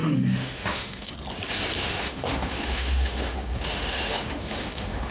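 Mukbang eating sounds of people eating rice and curry with their hands: wet chewing and mixing of food with many small clicks. A brief vocal hum comes just under half a second in.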